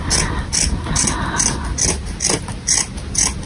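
Scissors snipping through a folded piece of fabric: a quick, even run of small quiet cuts, about three to four a second.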